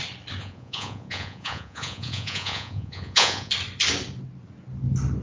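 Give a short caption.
Computer keyboard being typed on.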